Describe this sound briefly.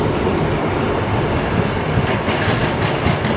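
TEM18DM diesel shunting locomotive passing close by.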